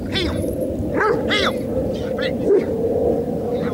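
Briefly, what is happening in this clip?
Rottweiler police dog barking, a series of separate sharp barks, as it holds a man at bay after being sent to detain him.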